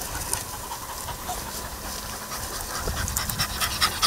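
Hunting dog panting fast in quick short breaths, growing louder from about three seconds in, over a low rumble.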